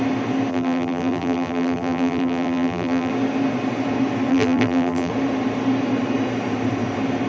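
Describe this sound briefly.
Steady low hum of shipboard machinery, a constant drone with a held deep tone.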